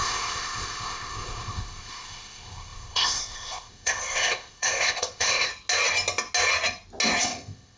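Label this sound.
sizzling pan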